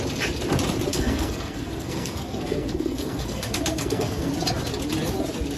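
Many domestic racing pigeons cooing together, an overlapping warble that never stops, with scattered light clicks and taps among them.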